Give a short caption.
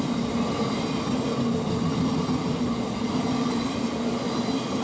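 Thameslink Class 700 Desiro City electric multiple unit running in alongside the platform: wheels on rail with a steady electric whine.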